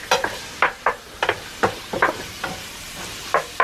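Wooden spatula stirring diced meat in a non-stick frying pan, its strokes knocking and scraping against the pan about twice a second, over a steady gentle sizzle as the meat browns in oil.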